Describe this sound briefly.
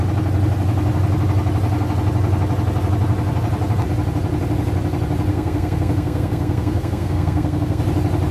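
A fishing boat's engine running steadily as the boat motors out to sea, with a constant low hum.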